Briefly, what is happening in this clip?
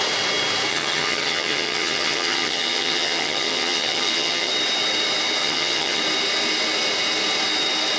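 Bucket-top wet/dry vacuum running steadily, sucking out a one-inch steam-boiler condensate line through its hose.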